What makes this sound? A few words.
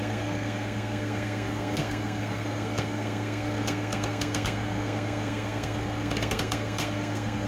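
plastic toy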